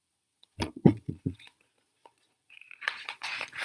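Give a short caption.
Handling and page-turning of a large hardcover picture book.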